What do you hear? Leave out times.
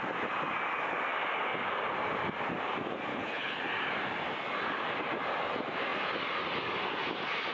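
Boeing 787-9 Dreamliner's GEnx-1B turbofans as the airliner flies low overhead on final approach with its landing gear down: steady, loud jet noise.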